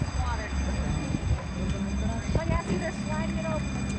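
Several people chatting close by, with a steady low mechanical hum underneath.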